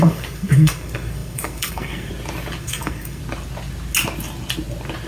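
A person chewing sticky, chewy peanut-butter taffy candy: faint wet mouth clicks and smacks, scattered irregularly, with two short closed-mouth hums about half a second and half a second in.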